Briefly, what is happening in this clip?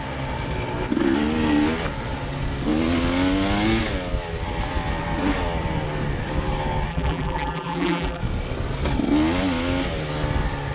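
Dirt bike engine being ridden, revving up and dropping back again and again as the throttle opens and closes, heard close from the rider's helmet.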